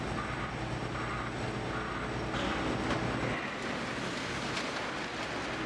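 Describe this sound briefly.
Demolition excavator's diesel engine running while its arm tears into a block-built office, with knocks, crashes and clattering of falling masonry and debris.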